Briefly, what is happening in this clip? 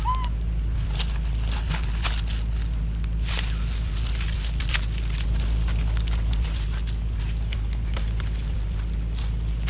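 Dry leaves and a plastic water bottle rustling and crackling in scattered small bursts as a baby macaque plays with the bottle.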